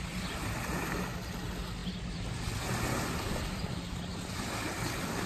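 Small lake waves lapping on a gravel shore, with wind, over a faint steady low hum.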